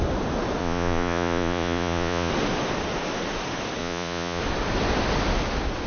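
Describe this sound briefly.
Ocean surf breaking and washing up the beach, swelling and easing with each wave.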